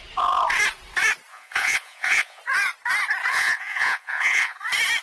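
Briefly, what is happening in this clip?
Lure call of the belkok sawah bird: a string of short repeated chirps with one held lower note.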